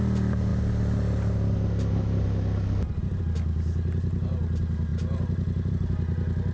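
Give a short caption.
Yamaha MT-07's parallel-twin engine through an SC Project exhaust, ridden hard.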